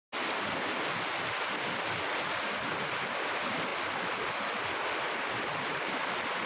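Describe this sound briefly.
Steady, loud rushing of water, like a fast mountain stream.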